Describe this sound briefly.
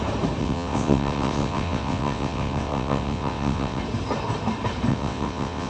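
Passenger train running on the rails, heard from aboard: a steady rumble with wheels clattering over the rail joints, growing gradually quieter as the train slows on its approach to a station.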